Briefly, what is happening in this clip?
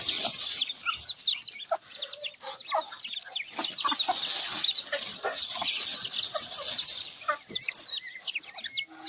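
Backyard chickens clucking, with many high, short peeps from chicks and ducklings among the feeding flock, and stretches of rustling noise.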